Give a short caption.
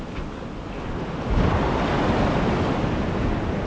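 Surf washing up the beach, with wind buffeting the microphone.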